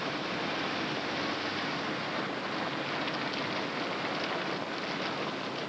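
Steady rush of wind and road noise from a moving car, buffeting the camcorder's microphone.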